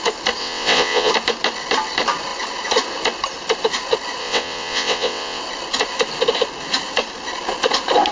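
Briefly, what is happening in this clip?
Handling noise.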